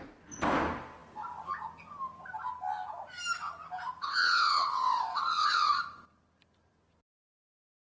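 A sharp thump, like a door shutting, a little under a second in. Then Australian magpies carolling with warbling, gliding calls that are loudest between about four and six seconds in and stop a little after six seconds.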